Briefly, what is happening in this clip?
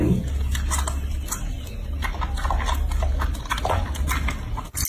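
Water splashing and sloshing in a washbasin as a baby monkey is scrubbed and washed, with a few sharp knocks.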